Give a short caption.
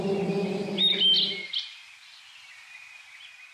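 Small forest birds chirping.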